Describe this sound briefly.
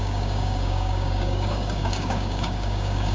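Diesel engines running steadily: a JCB 3DX backhoe loader's engine working its backhoe arm.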